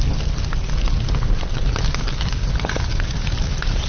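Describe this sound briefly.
Wood bonfire crackling: a steady low rumble with many irregular sharp pops and snaps.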